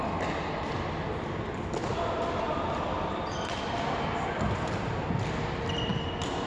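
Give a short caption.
Badminton rally.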